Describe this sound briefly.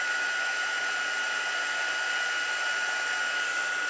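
Handheld craft heat gun blowing steadily, with a constant high whine from its fan motor, as it melts embossing powder on a stamped card.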